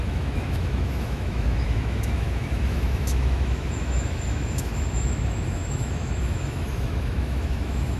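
Steady low rumble of city traffic, with a faint high thin tone near the middle and a few faint clicks.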